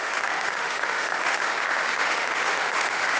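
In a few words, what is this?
applause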